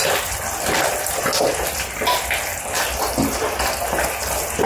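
Kare kare stew simmering faintly in a stainless steel saucepan on an electric hot plate, a low bubbling hiss with a few soft taps of a metal spoon in the pan early on, and a sharper knock near the end.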